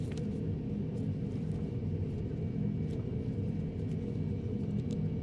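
A steady low rumble from background machinery, with faint light clicks of small carburetor parts being handled.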